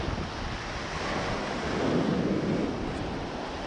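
Shallow surf washing in over the sand around the feet, a steady rush of water that swells about two seconds in, with wind buffeting the microphone.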